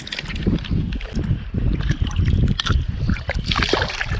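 Shallow saltwater splashing and sloshing around the angler's hands and landing net while a small spotted seatrout is handled, with wind rumbling on the microphone.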